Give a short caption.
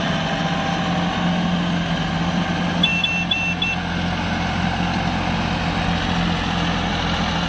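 Diesel farm tractor engines running steadily.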